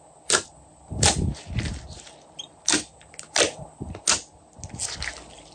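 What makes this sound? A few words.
slime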